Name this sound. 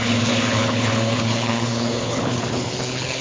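race car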